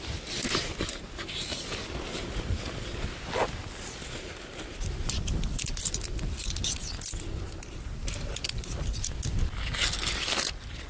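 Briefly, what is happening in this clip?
Tent being taken down by hand: quiet rustling and scraping of tent fabric, poles and pegs, broken by scattered sharp clicks.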